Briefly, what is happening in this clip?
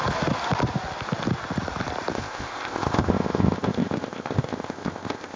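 Water splashing and pattering steadily, like rain or falling water, with many dull knocks close to the microphone.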